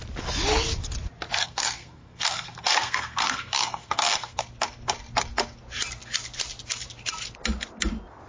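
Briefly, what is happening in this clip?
Gear handling and a quick run of sharp metallic clicks as the POF P415 gas-piston AR-style rifle is handled and readied.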